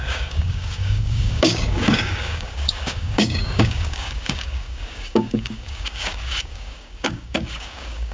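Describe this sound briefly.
About ten heavy thuds of a long-handled striking tool hitting a pine wall log, at uneven intervals, the log being knocked down into its notch. A low steady rumble runs underneath.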